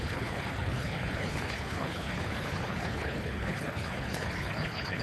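Wind buffeting the microphone as a steady low rumble. Over it a bird calls: a falling whistle right at the start, and a rapid run of about ten short high notes near the end.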